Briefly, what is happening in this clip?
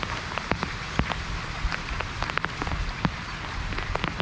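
Light, steady monsoon rain falling without let-up, with many single drops ticking on surfaces close by.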